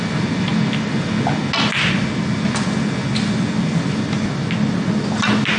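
Snooker cue and balls clicking: two pairs of sharp clicks, the pairs about three and a half seconds apart, over a low steady hum of room tone.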